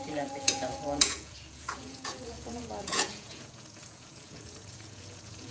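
Metal ladle stirring glass noodles and banana heart in broth in an aluminium wok, with about five sharp clinks of the ladle against the pan in the first three and a half seconds, then quieter stirring.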